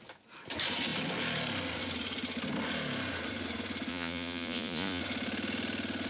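Honda XR250R dirtbike's single-cylinder four-stroke engine comes in abruptly about half a second in, its pitch dipping and rising over the next couple of seconds, then runs steadily with an even pulse. The engine's valves have just been adjusted.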